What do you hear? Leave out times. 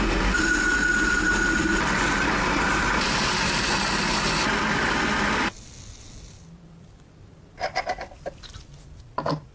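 A series of short power-tool sounds on metal, with quieter gaps and clicks between them. First, and loudest, a lathe tool cuts a domed steel part.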